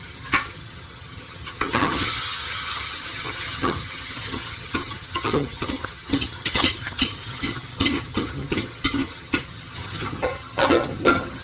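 Boiled noodles sizzling as they drop into a hot metal kadhai of fried vegetables, with a run of quick clinks of a steel colander and utensils against the pan in the middle.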